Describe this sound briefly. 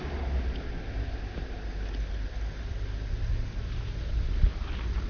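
A hooked black bass splashes at the water's edge as it is landed by hand, over a steady low wind rumble on the microphone.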